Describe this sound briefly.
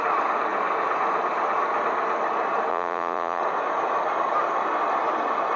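Sound-fitted O gauge model Class 08 diesel shunter running its diesel engine sound steadily from its onboard speaker as it moves slowly along the track.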